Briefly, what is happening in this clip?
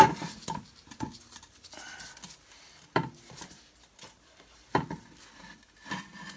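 A series of sharp metal clunks and knocks.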